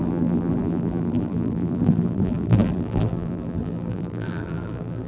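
Car engine and road noise heard from inside the cabin while driving, a steady low rumble that grows quieter in the second half. Two sharp clicks sound a little before the middle.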